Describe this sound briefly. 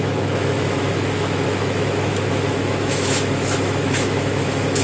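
Microwave oven running with a steady low hum and fan noise.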